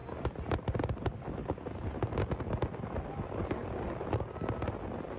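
Fireworks display: a dense, irregular run of bangs and crackles from aerial shells bursting, several a second, over a continuous low rumble.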